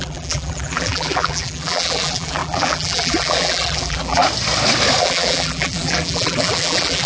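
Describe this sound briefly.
Water being bailed out of a shallow muddy ditch with a plastic bucket: repeated scooping, sloshing and splashing as each bucketful is dipped and flung out.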